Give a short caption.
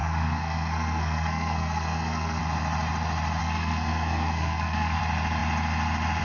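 Diesel engine of a single-drum road roller running steadily as it rolls over a gravel road base: a loud, even low hum.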